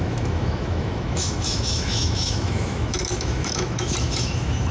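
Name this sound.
spanner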